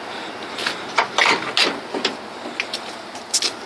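A 1988 one-ton pickup truck's driver door being opened and someone climbing into the cab: a cluster of latch clicks and knocks about one to two seconds in, and a couple more near the end.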